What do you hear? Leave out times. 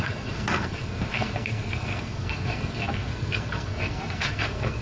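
A person eating close to the microphone: chewing and wet mouth smacks, with a fork clicking and scraping in plastic takeout containers.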